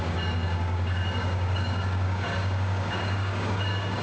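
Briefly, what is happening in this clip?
Metrolink commuter train pulled by a diesel locomotive rolling through the station: a steady low engine rumble with rolling car noise. A repeated ringing tone sounds through it, and a thin whine rises slowly in pitch.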